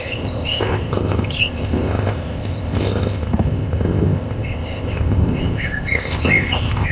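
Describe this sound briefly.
Tabby cat purring close to the microphone, a steady low rumble, with small birds chirping in short bursts in the background.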